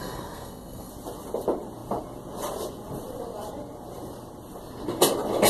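A few soft knocks and clicks of objects being handled at an office desk, with a quick run of sharper clicks near the end.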